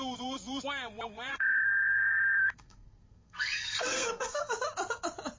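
A voice with a wavering, warped pitch, then a loud, steady censor bleep tone lasting about a second that cuts off sharply. After a short pause comes choppy laughter.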